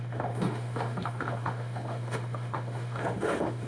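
Trousers being handled on an ironing board: light scratchy rustles and small knocks as hands smooth the fabric and the steam iron is taken up and set on the seam, with a louder clatter near the end. A steady low hum runs underneath.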